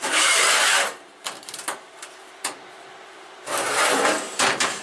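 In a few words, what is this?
TIG welder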